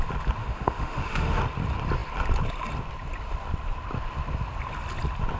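Shallow seawater sloshing and splashing around the legs of a person wading, heard with a muffled, uneven rumble through a waterproof camera case.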